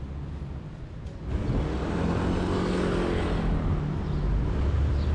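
City street traffic: about a second in, a car's engine swells and passes close, its note rising and then falling, over a steady low traffic rumble.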